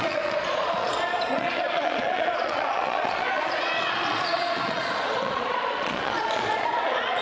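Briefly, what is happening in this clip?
Basketball dribbled on a hardwood gym court during a game, under steady, overlapping shouts and chatter from players, coaches and spectators, with the echo of a large gym hall.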